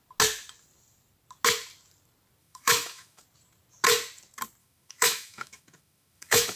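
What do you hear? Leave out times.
Machete chopping into a pole of soft jonote wood.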